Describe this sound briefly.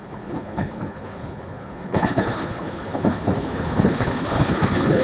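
Electric double-deck intercity passenger train passing over a level crossing: its wheels clatter louder as it approaches.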